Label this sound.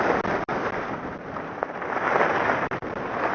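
skiing wind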